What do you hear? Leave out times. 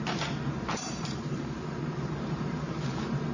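A steady low machine hum runs throughout.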